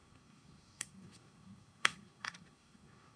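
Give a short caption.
Irregular sharp clicks and taps of small hard parts and hand tools being handled at a workbench during a phone teardown, about a dozen in all.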